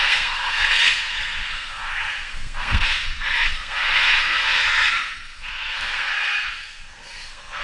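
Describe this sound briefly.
A flock of macaws screeching at people passing through.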